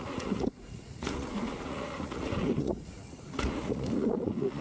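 Mountain bike riding down a dirt jump trail: tyres rolling over dirt and the bike rattling, with a rushing noise over it. The noise drops off briefly twice, about a second in and at about three seconds, then comes back.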